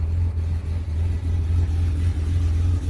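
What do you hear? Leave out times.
Porsche 911's air-cooled flat-six idling steadily, a constant low drone from the exhaust, with a couple of brief clicks.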